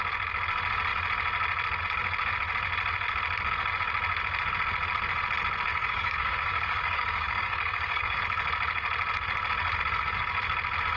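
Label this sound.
race car engine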